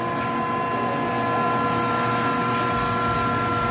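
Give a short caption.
Seavey back-knife lathe running.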